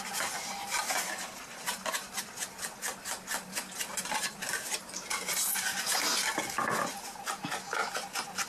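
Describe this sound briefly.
A foam finger-sponge dauber dabbed and rubbed along the edges and fold points of kraft cardstock to shade them with ink.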